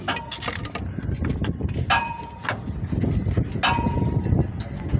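Steel truck brake shoes knocking and clinking against the drum-brake backing plate and anchor as they are fitted: several sharp metal knocks, three of them ringing briefly with a clear tone.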